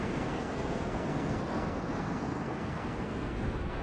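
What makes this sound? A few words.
wind and surf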